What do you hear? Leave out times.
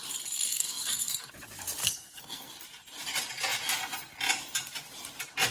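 Large black dog panting close by, with scattered short knocks and rustles.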